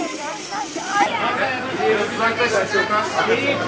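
A group of children chattering, many voices overlapping in a lively babble. A steady low hum runs underneath from about a second in.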